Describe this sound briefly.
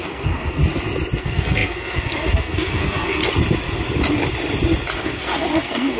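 Wet concrete being spread and smoothed by hand with a long-handled float and a hoe, giving scraping and sloshing with scattered knocks. Indistinct voices and wind on the microphone are mixed in.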